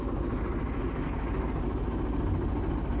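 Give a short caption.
Diesel tractor engine idling steadily with an even low rumble.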